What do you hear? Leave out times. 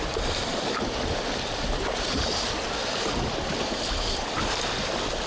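Wind buffeting the microphone over choppy lake water slapping against a boat's side.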